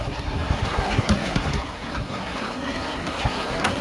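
Steady hiss of heavy rain and tyres on a flooded road, heard from inside a moving battery-powered auto-rickshaw, with a few short knocks from the vehicle.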